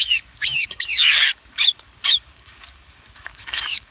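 A trapped bird held in the hand calling repeatedly: about six short, sharp, high-pitched calls, with one longer, harsher call a little after a second in.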